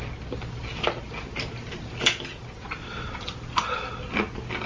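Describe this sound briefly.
Close-miked eating of fried food: scattered crunches, chewing and wet mouth sounds with sharp clicks as the food is handled, over a steady low hum.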